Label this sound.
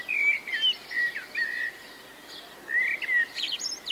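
birds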